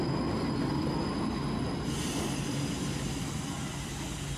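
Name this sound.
tram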